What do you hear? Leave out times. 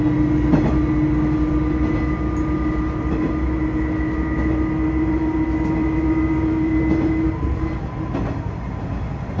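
Tosa Kuroshio Railway 8000-series diesel railcar heard from inside the cabin while running: a steady engine and transmission drone with scattered clicks from the wheels over the track.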